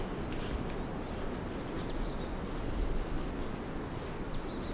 Mukinje, Plitvička Jezera, Croatia - I walk through the forest, footsteps in the snow, birds singing
I walk through the forest, footsteps in the snow, birds singing
23 January 2021, 16:34